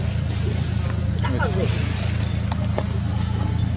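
Steady low hum, with a short stretch of faint voice about one and a half seconds in.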